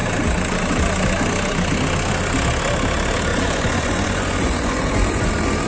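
Light cab-chassis truck's diesel engine running steadily at low revs as the truck rolls slowly over a dirt field.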